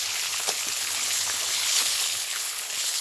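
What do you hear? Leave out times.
Fish pieces frying in hot oil in a kadai, a steady sizzle, with occasional clicks and scrapes of a metal ladle stirring them.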